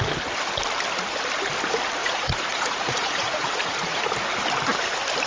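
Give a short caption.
Steady rush and ripple of a limestone spring creek flowing around a wading angler, with a few short sharp knocks.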